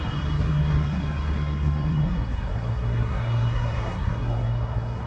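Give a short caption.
City street traffic: steady engine hum and rumble of passing and idling vehicles, swelling and fading as they move.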